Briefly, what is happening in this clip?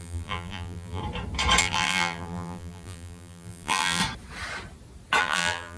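Irregular sharp metal clinks and taps, a dozen or so spread unevenly with gaps between, some ringing briefly: a steel drift and hardware knocking against a cast-aluminium oil pan while the pan gasket is lined up on an LS engine block.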